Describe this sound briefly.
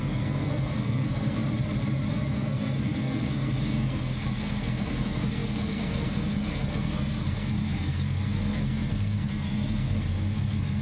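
1950 GMC pickup's 350 V8, bored .060 over with dual four-barrel carburetors, running at a steady low idle while the truck rolls slowly.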